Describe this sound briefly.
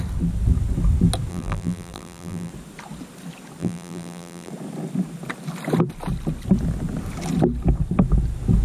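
A hooked fish thrashing and splashing at the water's surface beside a kayak, mixed with sharp knocks and clicks of tackle and gear against the hull and low rumble. The sound swells and fades several times.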